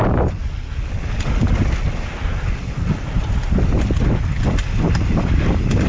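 Wind rushing over a mountain biker's helmet or body camera while riding, with a constant rattle and clatter of the bike over rough trail. A short, louder rush of noise comes just after the start.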